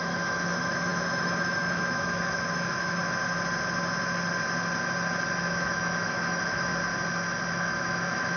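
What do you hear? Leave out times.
Cue lathe motor running steadily, a constant hum with high whining tones, as a wooden block wrapped in 400-grit sandpaper is held against the spinning ferrule and tip to sand them level with the shaft.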